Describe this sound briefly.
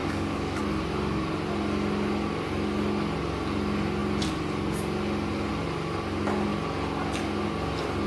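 A steady machine hum with a few held low tones, with scattered light clicks and taps of a spoon working in a glass bowl of gari soaked in water.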